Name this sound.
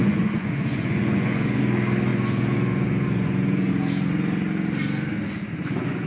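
vehicle engine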